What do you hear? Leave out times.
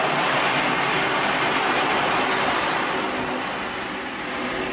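Meinl 22-inch sea drum tilted slowly back and forth, the loose beads inside rolling across the head in a surf-like wash. The sound swells and fades.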